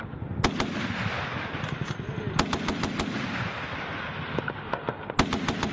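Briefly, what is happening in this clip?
AH-1Z Viper's 20 mm three-barrel cannon firing in short rapid bursts.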